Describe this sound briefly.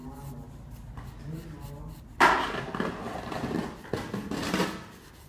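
Marker tip scratching across paper in quick colouring strokes.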